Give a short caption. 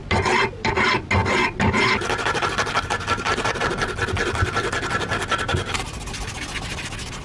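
A bench grinder runs while a small steel part is ground against its wheel, which gives a loud, steady grinding hiss.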